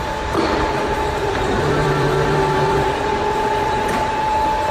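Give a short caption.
Volz FUS 33 universal milling machine running with a steady whine from its drives.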